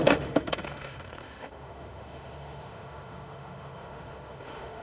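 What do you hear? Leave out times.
Skateboard knocking and clattering on a ramp.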